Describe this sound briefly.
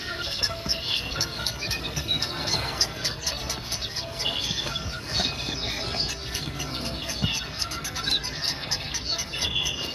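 Flock of chickens clucking amid dense, quick, high chirping.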